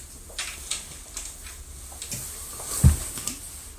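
A few faint clicks and taps from objects being handled close to the microphone, with a low thump about three seconds in.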